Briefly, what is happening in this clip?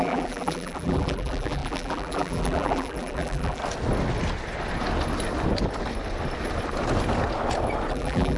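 Mountain bike riding down a dry, loose dirt singletrack: tyres crunching over dirt and rocks, with irregular knocks and rattles from the bike.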